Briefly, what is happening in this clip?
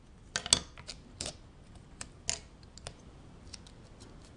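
Duct tape and a plastic light switch plate being handled on a stone countertop: scattered sharp clicks, taps and crinkles.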